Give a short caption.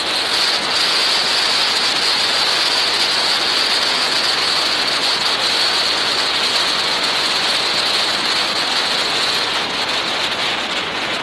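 Loud, steady rush of wind and road noise on a motorcycle rider's action camera at speed, with no distinct engine note standing out.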